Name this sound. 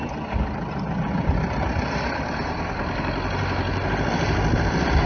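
vehicle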